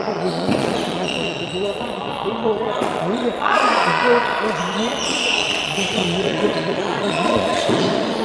Carrer dAlmoines, Bellreguard, Valencia, Spain - Partida de Pilota
Recorded on the internal mics of a Zoom H2n.
The last few minutes of a match of Pilota.